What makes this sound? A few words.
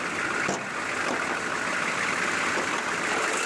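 diesel engine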